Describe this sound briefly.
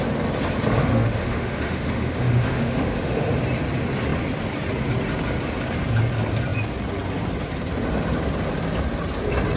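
Diesel cargo truck engines running at low speed, the sound swelling and easing as the trucks pull through deep potholes.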